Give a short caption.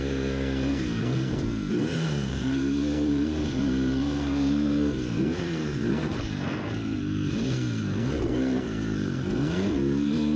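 Dirt bike engine being ridden hard, its pitch rising and falling over and over as the rider revs through the gears and rolls off for turns, with short knocks from the bike over rough ground.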